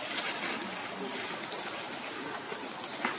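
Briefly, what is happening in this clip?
Insects droning with a steady high-pitched whine.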